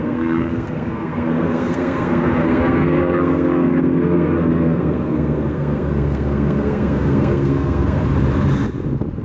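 Engines of a formation of propeller-driven aerobatic planes droning overhead, swelling to their loudest about three and a half seconds in and then easing off. A hiss over it drops away abruptly near the end.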